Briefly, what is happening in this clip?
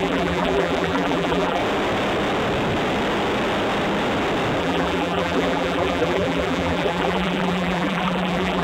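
Skywalker model plane's electric motor and propeller running steadily in flight, heard loud from the onboard camera, mixed with wind rushing over the microphone.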